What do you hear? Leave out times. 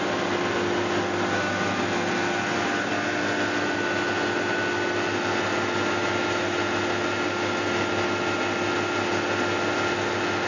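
Tractor-driven grain grinder running steadily at work, blowing ground grain out of its discharge spout: a loud, even mechanical drone with a steady hum and the rush of the grain stream.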